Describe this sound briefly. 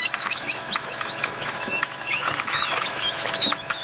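Several quail chicks peeping, a constant stream of short, high chirps overlapping one another, over a steady low hum.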